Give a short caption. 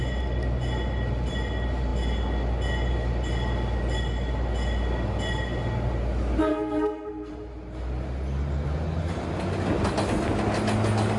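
Recorded subway train sounds.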